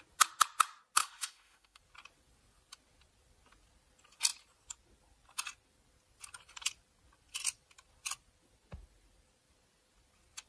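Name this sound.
plastic toy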